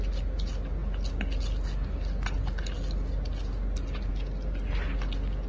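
A small dog, a Pomeranian, chewing and biting a wedge of watermelon: a run of short, soft wet clicks and crunches over a steady low hum.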